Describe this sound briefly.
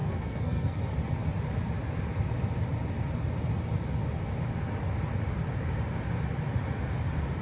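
2007 Bard 3-ton wall-hung heat pump running in heat mode: a steady low hum from the compressor and outdoor fan.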